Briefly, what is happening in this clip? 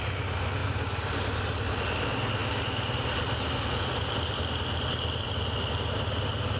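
Diesel locomotive of a passenger train pulling away and approaching.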